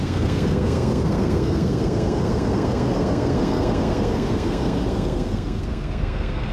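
A tractor engine running steadily under load while the tipped bunker of a Zmaj 222 corn picker pours its load of corn ears into a trailer, the cobs tumbling and rattling.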